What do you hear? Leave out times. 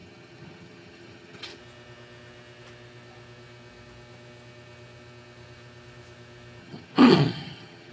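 Steady electrical mains hum.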